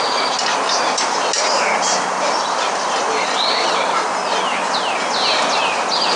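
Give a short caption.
Light metallic clicks of a hand socket ratchet tightening the bolts of a mower deck spindle.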